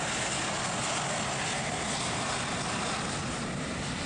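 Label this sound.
jet engine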